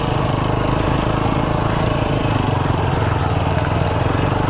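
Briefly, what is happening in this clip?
Motorcycle engine running steadily at low speed on a rough dirt track, heard from on the bike, with a rapid even pulse of engine firing under a low rumble.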